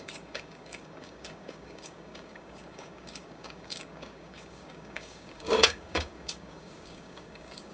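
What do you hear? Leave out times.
Close-miked chewing and crunching of food.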